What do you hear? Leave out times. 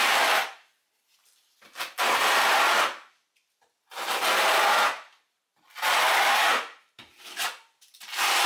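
Notched trowel scraping thinset tile mortar across a shower wall as it combs ridges into it.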